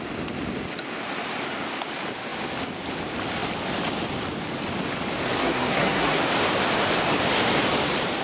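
Sea surf washing onto the shore, with wind on the microphone; the wash swells louder about two-thirds of the way through and eases off near the end.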